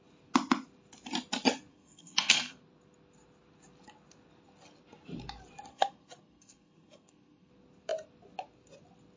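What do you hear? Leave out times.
Plastic makeup containers and a plastic jar being handled: scattered sharp clicks and knocks.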